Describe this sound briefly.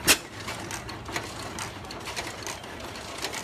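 Antique stationary gas engines running, first a 12 horsepower Sandow, with a steady clatter of valve gear and irregular knocks.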